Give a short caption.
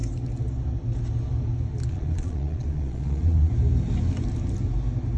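Steady low rumble of a car engine idling, heard from inside the cabin, with a few faint scrapes and clicks of a plastic fork picking at chicken in a foam takeout box.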